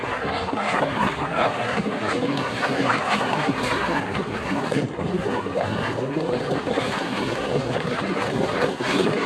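Water rushing and splashing along the hull of a sailing felucca, with wind buffeting the microphone.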